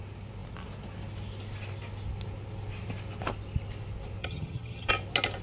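Scattered clicks and light knocks from a cordless grass trimmer's motor head being handled and fitted to its shaft tube, with a quick cluster of clicks near the end. A steady low hum runs underneath.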